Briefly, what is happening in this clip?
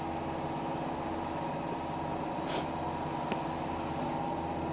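A steady machine hum over a faint hiss.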